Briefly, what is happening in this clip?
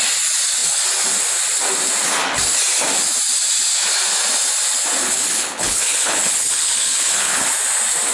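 Hypertherm Powermax45 plasma torch on a CNC table cutting steel plate.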